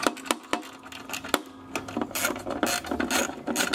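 Ratchet socket wrench clicking in short irregular runs as it undoes the screws holding a lawnmower's recoil starter housing.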